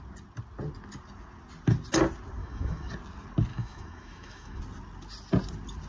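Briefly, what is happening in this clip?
Tin snips cutting sheet lead, with sharp clicks from the snips' jaws and scattered knocks and rattles as the lead sheet is handled.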